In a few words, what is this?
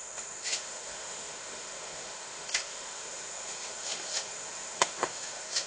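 clicks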